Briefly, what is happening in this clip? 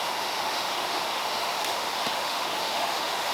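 Chickens clucking over a steady chorus of many quick high chirps.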